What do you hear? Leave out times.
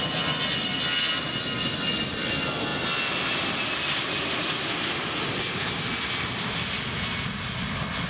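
LATAM Airbus A320-214's CFM56 turbofans at takeoff thrust: a high fan whine that slowly falls in pitch as the jet rolls past, giving way to a deep, steady rumble as it lifts off and climbs away.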